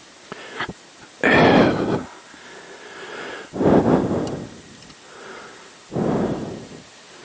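A person breathing close to the microphone, one breath about every two and a half seconds, with quiet between breaths.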